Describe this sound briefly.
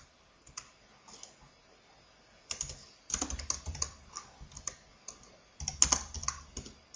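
Computer keyboard typing in short runs of keystrokes separated by pauses.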